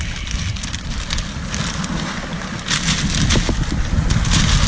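Wind rumbling on the microphone, with a plastic bag crinkling as it is handled, in short crackly rustles over the second half.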